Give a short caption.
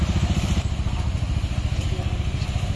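Road traffic.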